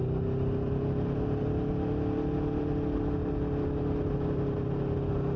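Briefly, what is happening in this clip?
Motorcycle engine running at a steady cruising pace with wind rushing past.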